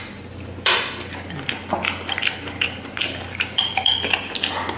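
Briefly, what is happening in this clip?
Close-up eating sounds: chopsticks clicking and scraping against a ceramic bowl and a metal tray.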